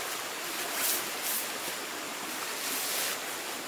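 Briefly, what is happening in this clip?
Small stream flowing steadily over rocks, an even rushing of water, with a few scattered sharp clicks over it.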